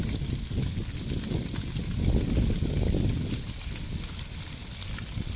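Dry sleet, small round ice pellets, falling on dry winter beech leaves and snow: a steady fine hiss with tiny ticks. Low rumbling swells come near the start and again about halfway through.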